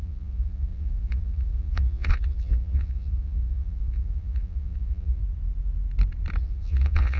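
Steady low road rumble of a car driving at freeway speed, heard from inside the cabin behind the windshield, with scattered sharp clicks and rattles, the most of them together near the end.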